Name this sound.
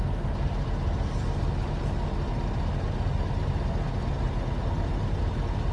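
engine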